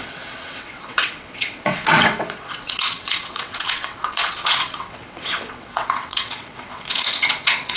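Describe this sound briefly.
Eating sounds: shells of boiled shrimp and crab legs crackling and snapping as they are peeled by hand, with wet chewing and lip smacking.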